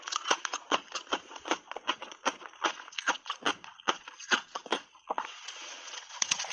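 Refrozen shaved ice crunching between teeth as it is chewed: a quick run of sharp crunches, several a second, with a short softer break a little past the middle as a fresh spoonful goes in, then more crunching.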